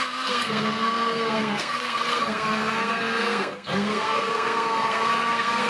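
Hand-held stick blender running in a slow cooker of butternut squash soup, its motor whining with a pitch that wavers as it purées chunks of squash in stock. It cuts out briefly about three and a half seconds in, then starts again.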